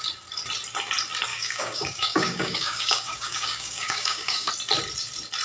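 An egg frying in hot oil in a frying pan, with a light steady crackling sizzle. The metal spatula scrapes against the pan a few times.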